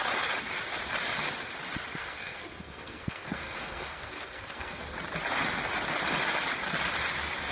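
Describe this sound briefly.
Skis hissing and scraping over packed snow on a downhill run, with wind buffeting the microphone.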